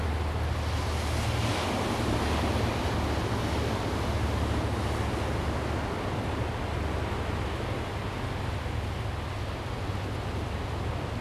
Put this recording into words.
At Waterfront Park, Sound of the waves, Zoom H2n MS +XY